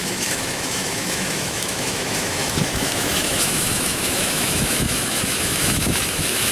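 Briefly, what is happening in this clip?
Strong storm wind blowing steadily, with gusts buffeting the microphone.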